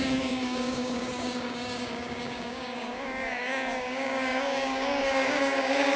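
Straight-piped Toyota 5K four-cylinder engines on longtail racing boats running flat out, a steady high-pitched engine note held at high revs. It grows louder in the second half as two boats run past close together.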